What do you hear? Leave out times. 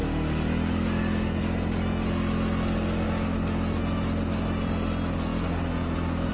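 CF Moto 520L ATV's single-cylinder engine running steadily under way, its note stepping up and down a few times as the throttle changes.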